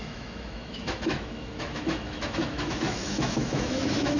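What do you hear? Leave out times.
Keikyu 800 series electric train pulling away from the platform.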